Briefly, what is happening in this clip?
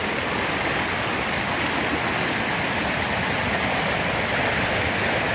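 Steady rushing of a shallow forest stream tumbling over small sandstone steps and rocks.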